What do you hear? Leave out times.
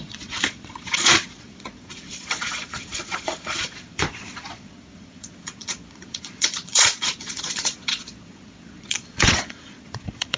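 Plastic card holders and packaging being handled: scattered crinkling and tearing with a few sharp clicks.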